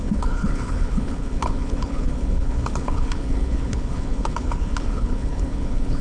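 Scattered sharp clicks of a computer mouse, about a dozen, some in quick pairs, over a faint steady hum.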